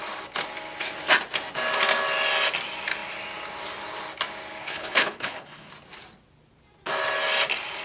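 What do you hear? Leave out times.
Canon MAXIFY GX3020 inkjet printer printing its automatic printhead alignment pattern: the print carriage whirs in repeated passes, with sharp clicks between them.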